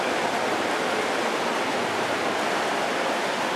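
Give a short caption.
Steady, even wash of noise in an indoor swimming pool hall during a race: swimmers' splashing blended with the hall's reverberant background din.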